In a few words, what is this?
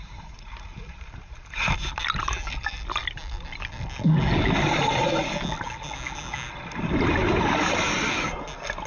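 air bubbles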